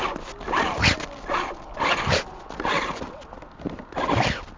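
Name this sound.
RC truck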